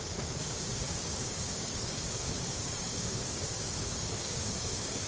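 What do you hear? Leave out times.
Water pouring over a river weir and churning in the white water below: a steady rushing hiss that never breaks.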